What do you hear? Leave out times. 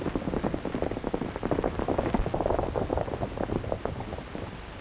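Horses' hooves clattering on a trail.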